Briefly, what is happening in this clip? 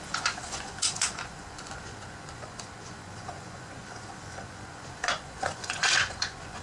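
Light clicks and clinks of the all-metal arm parts of a Huina 580 RC excavator being picked up and handled, in short clusters.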